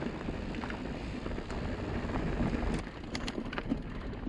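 Mountain bike rolling down a dusty, rocky dirt trail: tyres on dirt and loose stones, with wind buffeting the microphone. A few sharp clicks and rattles come about three seconds in.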